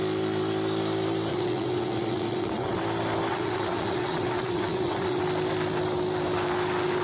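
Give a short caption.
A 200cc quad bike engine runs at a steady speed while it is ridden over sand.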